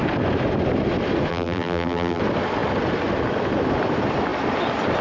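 Steady, loud wind buffeting the microphone of a moving four-wheel drive, mixed with tyre noise on a gravel road.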